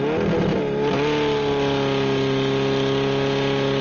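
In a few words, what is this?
fire pump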